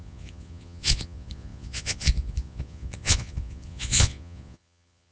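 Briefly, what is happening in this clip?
BIC disposable lighter being flicked over and over.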